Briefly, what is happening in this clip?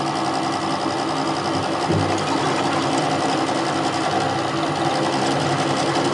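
Drill press running steadily as its bit drills a hole into a machined metal collar fitted on a camshaft, a continuous mechanical whir.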